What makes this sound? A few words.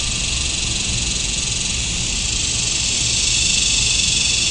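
cicadas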